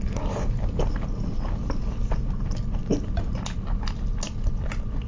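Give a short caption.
Close-miked eating sounds: chewing and biting braised meat, pulled apart with plastic-gloved hands, with many scattered sharp clicks over a steady low hum.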